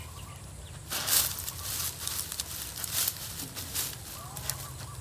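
Dry twigs and leaves rustling and crackling as a Thai ridgeback noses and digs into a brush pile, hunting by instinct, with a louder crackle about a second in.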